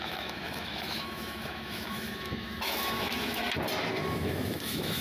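Heavy diesel truck engine running steadily as the truck backs the detachable gooseneck onto the lowboy trailer, getting louder about halfway through. A few metal knocks come in the second half as the gooseneck seats into its latch.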